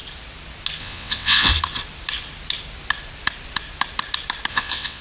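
One person clapping their hands, single sharp claps that come faster and faster toward the end. About one and a half seconds in there is a short rustle and a soft thud, as papers and a folder drop onto grass.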